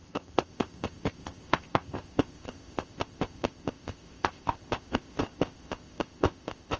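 Close-miked crunching as chalk-like white chunks are bitten and chewed: quick, irregular sharp crunches, several a second, over a low steady hum.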